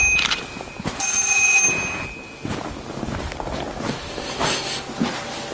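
A bell rings in short loud bursts, one ending just after the start and another lasting under a second from about a second in. After that come quieter scattered knocks and shuffles.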